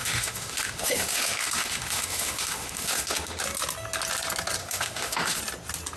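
Foil wrapper being peeled and crinkled off a block of cream cheese, irregular crackling and rustling as the soft cheese sticks to the foil and is worked free.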